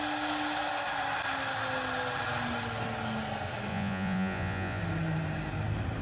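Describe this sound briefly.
CNC router spindle motor spinning down.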